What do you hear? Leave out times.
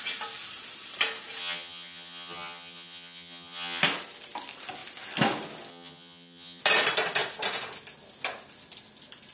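Hamburger patties sizzling in a hot skillet of bacon grease while a metal spatula scrapes and clanks against the pan, lifting them out.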